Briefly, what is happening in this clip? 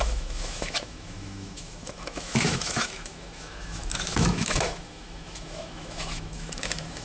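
Plastic packaging rustling and crinkling and cardboard shuffling as a new UPS is unpacked and handled by hand, with scattered clicks and a few sharper knocks.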